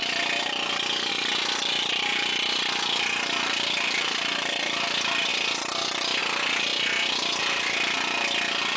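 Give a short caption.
Planishing hammer running with rapid, steady blows on the sheet-metal fender fed between its dies, smoothing out the shrunk area of the ducktail.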